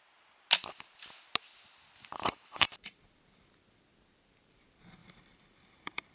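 Several sharp clicks and knocks with some rustling, bunched in the first half, then a pair of quick clicks near the end: handling noise of clothing and gear close to the microphone.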